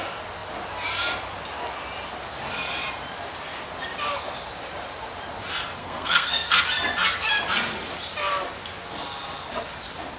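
Bird calls with a honking quality: a few short calls spread through the first half, then a busier run of calls in the second half.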